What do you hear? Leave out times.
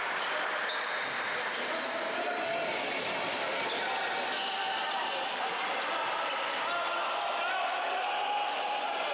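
Basketball game in play: the ball bouncing on the court, with players' shouts and calls echoing around a sports hall.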